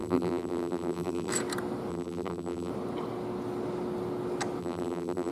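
Steady hum of a large shop floor fan, with a few faint, light metal clicks as rocker arms and the rocker shaft are handled and seated on a Cummins ISX engine head.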